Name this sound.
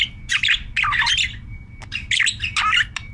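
budgie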